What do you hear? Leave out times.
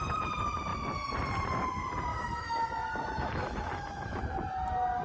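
Emergency-vehicle siren wailing.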